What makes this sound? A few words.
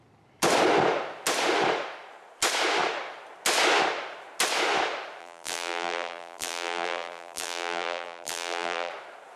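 rifle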